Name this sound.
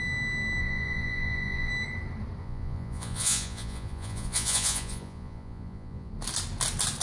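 Rubik's cube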